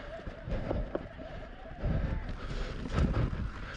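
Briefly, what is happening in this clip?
Mountain bike descending a rough enduro trail: tyres rumbling over dirt and rocks, with an irregular run of knocks and rattles from the bike as it hits bumps, and wind buffeting the microphone.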